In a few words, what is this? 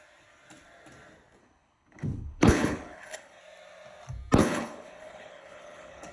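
nail gun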